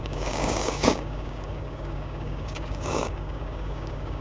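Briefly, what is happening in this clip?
A person slurping cup-ramen noodles from chopsticks.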